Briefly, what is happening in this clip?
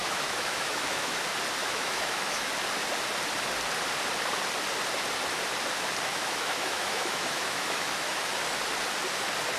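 A forest stream running steadily.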